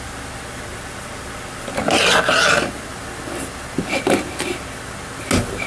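Folded paper rustling, then a hand stapler pressed down with two sharp clacks near the end as it staples the paper kite.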